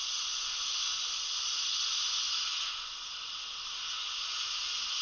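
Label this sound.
dental drill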